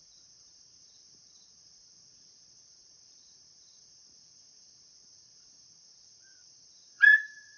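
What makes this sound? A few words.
bobwhite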